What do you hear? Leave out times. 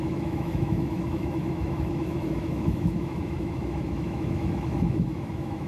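Passenger train running on the rails: a steady wheel-and-track rumble with a constant hum, broken by occasional short clicks.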